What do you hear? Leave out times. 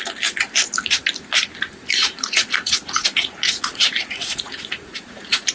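Close-miked eating of chicken liver and gizzard curry with rice: a dense run of wet chewing, lip smacks and sticky mouth clicks, with occasional crunchy bites in between.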